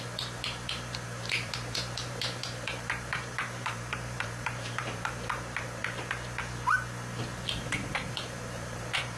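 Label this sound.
budgie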